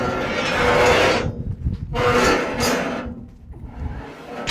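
A long clinker pole being drawn out and scraping along the metal fittings of a steam locomotive cab: two long scrapes, then a sharp knock near the end.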